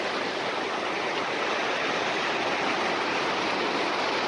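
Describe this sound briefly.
Ocean surf breaking and washing up the shallows.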